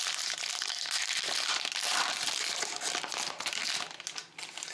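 Silver foil wrapper of a trading-card pack crinkling and tearing as it is ripped open by hand, with dense crackling that dies down about four seconds in.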